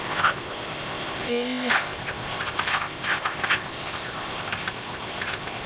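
Metal chain fish stringer clinking and rattling in short bursts as it is handled and lifted with fish on it, over a steady low hum.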